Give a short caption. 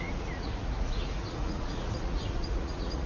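Bumblebees buzzing in flight, a low hum that comes and goes as they pass. Short bird chirps sound on and off throughout.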